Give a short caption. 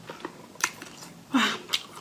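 Close-miked eating: biting and chewing soft spiny-lobster meat from the shell.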